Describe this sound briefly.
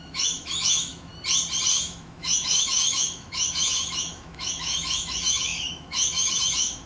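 Rainbow lorikeets yelping: a long run of short, high-pitched calls one after another.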